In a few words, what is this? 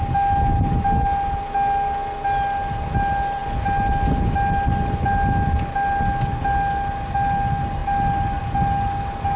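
wind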